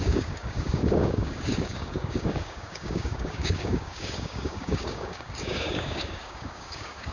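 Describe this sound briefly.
Wind buffeting the phone's microphone in irregular gusts.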